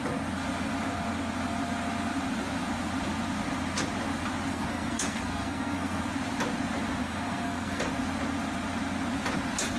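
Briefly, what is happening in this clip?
John Deere tracked excavator's diesel engine running steadily as it works clearing brush and stumps.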